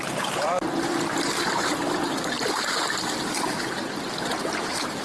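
Steady wash of river water lapping and flowing along the bank, with a brief louder rush about two and a half seconds in.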